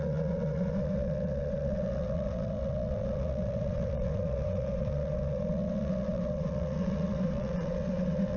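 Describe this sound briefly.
FPV quadcopter's brushless motors and propellers whining loudly in flight, heard from the drone's own camera.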